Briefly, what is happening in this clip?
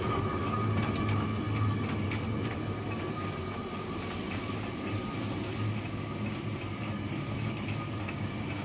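Traditional water-powered stone mill grinding grain.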